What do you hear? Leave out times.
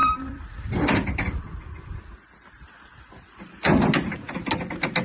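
Rear swing door of a box truck's cargo body being unlatched and opened.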